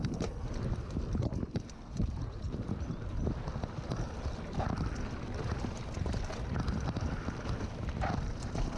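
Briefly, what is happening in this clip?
Wind buffeting the action camera's microphone during a fast mountain-bike descent, over the steady rolling of knobby tyres on packed dirt. Frequent short rattles and knocks come from the bike jolting over bumps.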